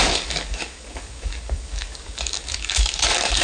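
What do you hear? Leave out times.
Foil trading-card packs (2020 Panini Prizm Draft Football) being torn open and crinkled by hand, with the cards handled out of them.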